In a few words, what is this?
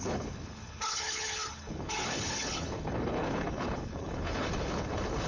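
vehicle horn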